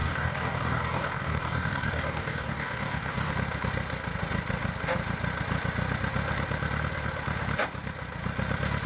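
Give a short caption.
Inline four-cylinder air-cooled engine of a 1905 FN Four motorcycle running with quick, even firing.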